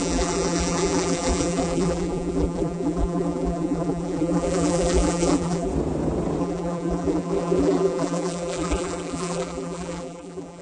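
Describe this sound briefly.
Automatic car wash's rotating brushes and water spray working over the car's windows, heard from inside the cabin: a loud, steady rush over a low machine drone.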